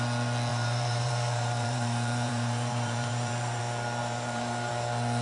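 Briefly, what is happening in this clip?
A steady low hum with a few faint steady tones above it, running unchanged throughout.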